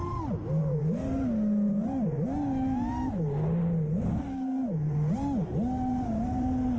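FPV racing quadcopter's motors and propellers whining, the pitch climbing and dropping every half second to a second as the throttle is punched and eased through the turns.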